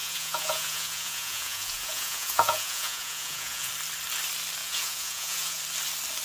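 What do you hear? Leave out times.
Ground chicken and eggplant chunks sizzling in an electric skillet, with a slotted spatula scraping and knocking against the pan as the food is stirred.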